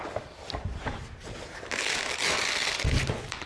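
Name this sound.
bag rustling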